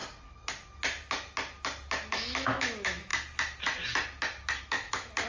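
A fast, even run of sharp taps, about four to five a second, stopping abruptly, with a short voice sound partway through.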